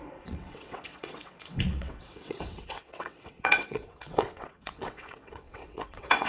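People eating roast chicken with their hands: chewing and biting meat and skin, with irregular wet mouth smacks and short crunchy clicks.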